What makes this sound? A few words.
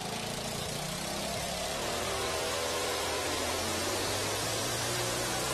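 small engine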